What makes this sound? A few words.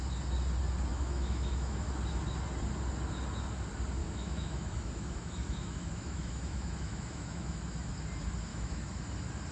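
crickets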